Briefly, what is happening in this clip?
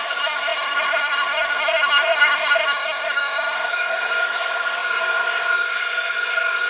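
Band saw running steadily, its blade cutting through a small firewood log to slice off thin discs.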